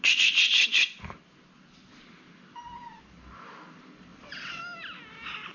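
A young kitten, held in a person's hands, gives a loud, harsh cry in a quick run of pulses near the start, protesting at being held. It then meows softly twice, the second meow longer and wavering.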